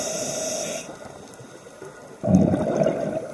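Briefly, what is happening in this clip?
Scuba diver's regulator breathing recorded underwater: a bubbling rush on each exhale alternates with a shorter, higher hiss on each inhale.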